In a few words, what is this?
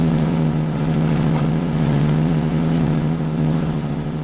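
electrical hum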